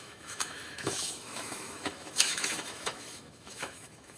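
Paper rustling in short, faint bursts with light clicks as the pages of an instruction booklet are handled and turned.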